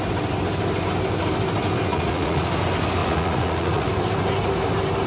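Engine of a Bimo Extreme tracked rice combine harvester running steadily as the machine crawls through a muddy paddy, growing slightly louder as it comes closer.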